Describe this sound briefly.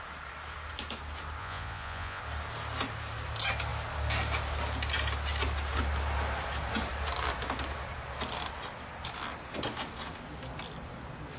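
A nylon zip tie being threaded and pulled tight around a wiring cable: scattered sharp clicks and rustles of plastic and wire in small clusters, over a low steady hum.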